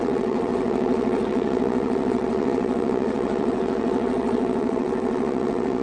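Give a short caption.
Engine of a mowing-and-collecting boat (aquatic weed harvester) running steadily while its conveyor carries cut weeds: an even mechanical hum with a held tone.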